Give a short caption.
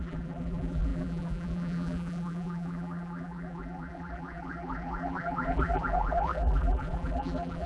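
Road traffic passing on the bridge roadway.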